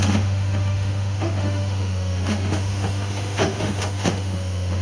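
Komatsu PC40 mini excavator's diesel engine running steadily while the boom and bucket are raised, with a few sharp clanks from the machine.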